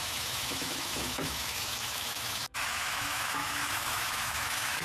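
Vegetables sizzling in a hot cast-iron wok as a wooden spatula stirs them, with a few light knocks of the spatula against the pan. The sizzle breaks off for an instant about two and a half seconds in.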